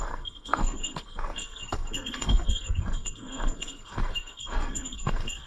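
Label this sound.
bear bell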